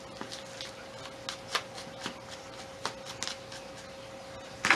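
Potting mix with perlite being scooped from a plastic tub and poured into a plastic nursery pot: scattered light rustling and scraping, with a louder cluster of crackles near the end.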